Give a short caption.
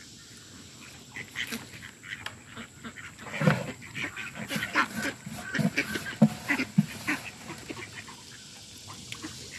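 A feeding flock of mallards and American black ducks calling and quacking on and off, with geese honking now and then and many short clicks among the calls.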